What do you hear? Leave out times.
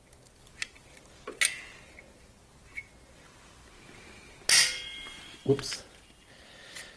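Scattered clicks, taps and rustles of hands and tools working a plastic wheel-arch flare back onto a car's front wheel arch with glue.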